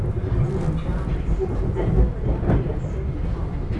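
Inside a moving SEPTA Regional Rail electric commuter car: a steady low rumble of the train running along the track, with a few faint knocks and rattles.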